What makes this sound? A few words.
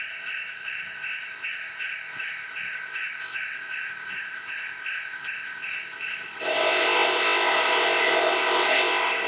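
crossing bell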